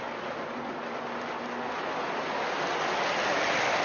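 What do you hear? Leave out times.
O gauge model freight train rolling past on three-rail track: the steady rumble and rattle of metal wheels and cars.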